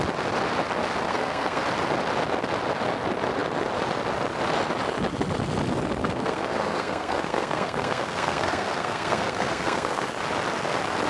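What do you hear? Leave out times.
Steady rush of wind over the microphone with road noise from wheels rolling fast on asphalt, from a chase camera following a downhill longboard run.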